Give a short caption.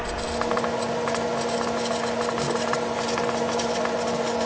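Marker pen writing on paper: a run of small scratching strokes over a faint steady hum.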